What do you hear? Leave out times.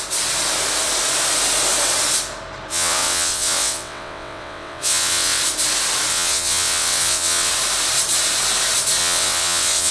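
Gravity-feed air spray gun at about 2 bar hissing as it lays a heavy first coat of primer onto bare-metal car body panels.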